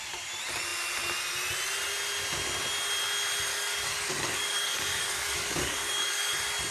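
Cordless drill on its low speed spinning an egg-beater whisk through a pan of thick drywall mud: a steady motor whine over the beater churning the mud, picking up speed slightly about half a second in.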